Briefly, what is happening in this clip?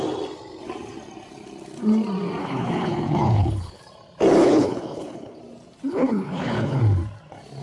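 A big Presa Canario dog giving deep, drawn-out barks, three of them, each starting suddenly and falling in pitch.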